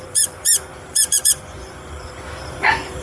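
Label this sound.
squeaky toy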